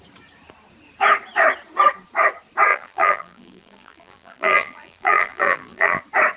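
A dog barking in quick succession: a run of about six short barks, a pause of about a second, then about eight more.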